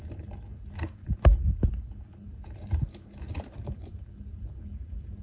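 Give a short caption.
Richardson's ground squirrel nibbling and chewing a cabbage leaf, making soft, irregular crunching and clicking.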